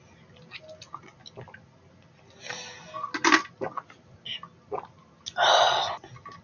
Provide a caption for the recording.
Sound effects > Other
I drank water
I was thirsty long ago, I record with the computer
gurgle, teen, water, teenage, drinking